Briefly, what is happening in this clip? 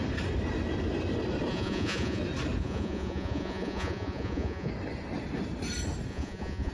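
Covered hopper cars of a freight train rolling past on steel rails: a steady noise of wheels on track, with a few sharp metallic clicks scattered through.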